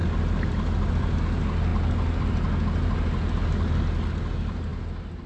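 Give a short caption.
Kubota tractor's diesel engine running steadily at a constant speed.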